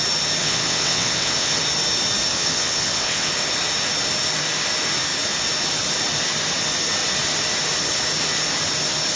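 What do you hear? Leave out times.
Garrett GTP 70 gas turbine engine running steadily on a test stand: a loud, even rushing hiss with several steady high-pitched whine tones over it.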